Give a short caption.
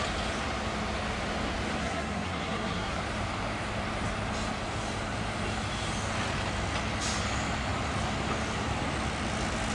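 Diesel engines of excavators and dump trucks running steadily, a continuous low engine drone with no break.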